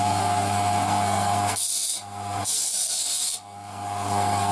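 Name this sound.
disc sander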